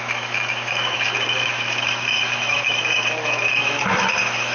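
Glass bottles clinking against each other and the guides on a running bottle-filling conveyor, over a steady whir from the line.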